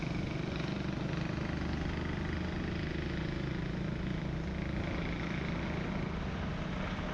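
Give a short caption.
Motor scooter engine running steadily while riding, holding an even pitch with road and wind noise underneath.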